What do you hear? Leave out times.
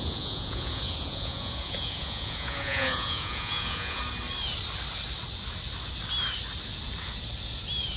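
Outdoor ambience: a steady high insect drone over a low wind rumble.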